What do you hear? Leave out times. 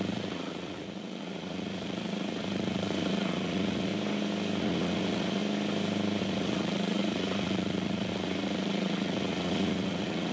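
Cruise boat's engines running under way.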